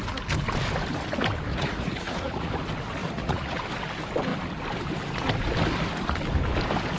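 Water rushing and splashing along the hull of an outrigger canoe under way, with the paddlers' blades pulling through the water in short splashes.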